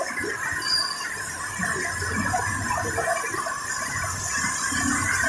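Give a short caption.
Heavy rain pouring steadily onto a waterlogged street, with motor vehicles passing through the water.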